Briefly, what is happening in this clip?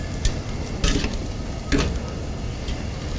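Vegetables sizzling on a hot grill grate, with metal tongs clicking against the grate several times as lettuce and radicchio are laid on.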